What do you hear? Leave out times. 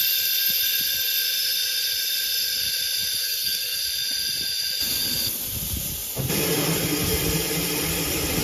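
Steam hissing steadily from the narrow-gauge tank locomotive Southern 762 'Lyn' as it stands in steam.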